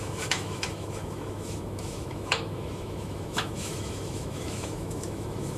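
About five short, sharp metal clicks and knocks, spread over several seconds, as a woodturning lathe's tool rest is moved and set against the stopped work, over a steady low hum.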